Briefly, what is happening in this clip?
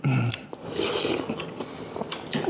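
Men eating spicy fish stew: slurping and chewing.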